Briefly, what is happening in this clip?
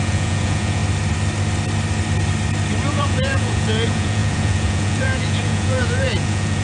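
Nova 2 hot-water pressure washer's electric motor and plunger pump running steadily with a loud, even hum.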